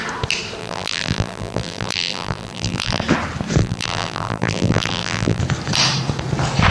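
Finger snaps and dance footsteps on a wooden floor: sharp clicks about once a second, unevenly spaced, with softer thuds of the shoes landing in between.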